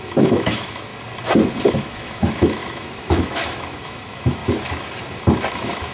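Footsteps on a bare wooden floor: sharp, irregular thuds about once a second, a few of them in quick pairs.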